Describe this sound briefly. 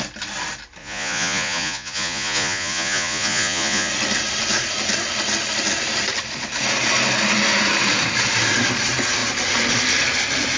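Bachmann 4-8-4 model steam locomotive running on its track, its electric motor and gears making a mechanical whirring.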